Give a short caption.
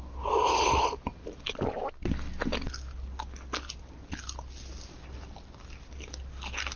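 Close-miked eating of chocolate cake: biting and chewing with sticky, wet mouth clicks and smacks and a little crunch from the cake's crumbly chunks.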